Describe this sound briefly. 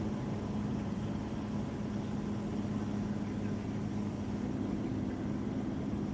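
Semi truck's engine and tyre noise heard inside the cab while cruising at highway speed: a steady drone with a low hum.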